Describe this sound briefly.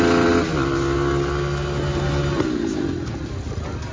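Diablo supermoto motorcycle engine on a road ride.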